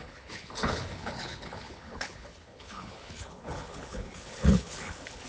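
Movement in a straw-bedded stall around a foaling mare: rustling and shuffling, with two short, low thumps near the end.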